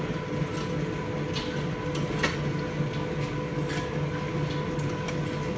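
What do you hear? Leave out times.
1904 lathe running with a four-jaw chuck spinning: a steady mechanical hum and rattle from its drive and gearing, with a few sharp clicks.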